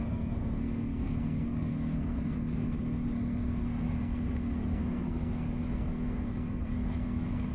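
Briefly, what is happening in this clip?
A car driving steadily along a road: the engine runs at a constant speed with a steady low drone over road noise.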